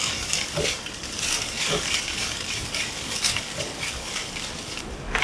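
Fried rice sizzling softly in a nonstick wok while a spatula stirs and scrapes it in irregular strokes.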